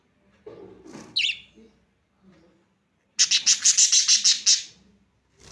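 Pet budgerigars chirping: a single short chirp about one and a half seconds in, then a rapid run of about ten sharp, high chirps around the middle, the loudest part.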